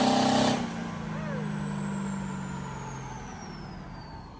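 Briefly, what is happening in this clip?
Turbocharged 6.0 engine of a truck on a chassis dyno making a full-throttle pull.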